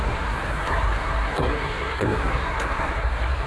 Zhongshan South Road, Shanghai - Beat
At the roadside, Traffic Sound, Beat the removal of wooden furniture, Binaural recording, Zoom H6+ Soundman OKM II
Shanghai, China, 29 November 2013